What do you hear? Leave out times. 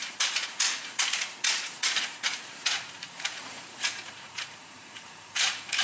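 Quick, irregular runs of sharp clicks and metal taps from a hand screwdriver unscrewing the bolts of an engine's ignition coil holder.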